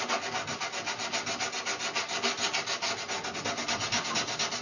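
Sandpaper rubbed by hand over a carved wooden frame, in quick, even back-and-forth strokes, about seven a second, smoothing the carving before its finish coat.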